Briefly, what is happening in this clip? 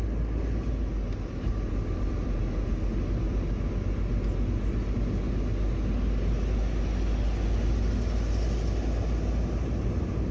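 Steady rumble of a moving vehicle's engine and tyres on the road, heard from inside the cabin while cruising along a highway, with a faint steady whine running through it.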